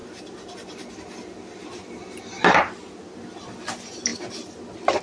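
A metal spoon stirring thick cream sauce and pasta shells in a pan, with one short scrape about two and a half seconds in and a few faint clicks near the end.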